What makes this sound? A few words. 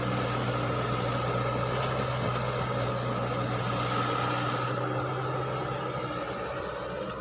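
excavator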